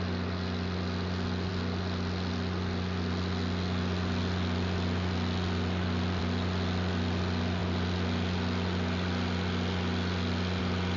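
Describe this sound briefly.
Six-cylinder diesel irrigation engine running at a steady speed under load, driving a 3300 gpm irrigation pump through a driveshaft; an even, constant engine drone with no change in pitch.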